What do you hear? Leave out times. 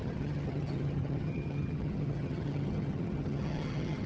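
Steady low rumble of a road vehicle on the move, engine and road noise.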